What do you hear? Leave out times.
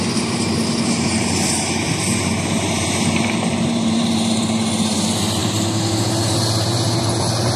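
Large diesel mining haul trucks driving on a gravel haul road.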